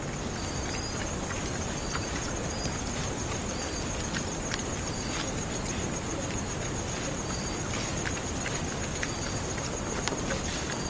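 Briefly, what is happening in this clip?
A steady, high-pitched insect chorus.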